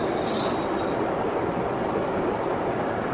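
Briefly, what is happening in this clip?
Brake disc being skimmed on a lathe: the cutting tool scrapes across the spinning rotor face with a steady metallic screech.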